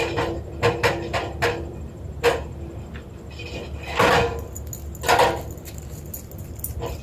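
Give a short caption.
A dog close to the microphone, sniffing and snuffling in irregular short bursts.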